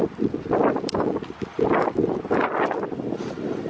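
Wind buffeting the camera microphone, with uneven swells of rustling and footsteps while walking and carrying bags.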